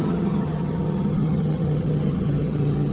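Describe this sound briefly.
Turbocharged LS V8 in an S10 drag truck making a quarter-mile pass. It runs at a low idle.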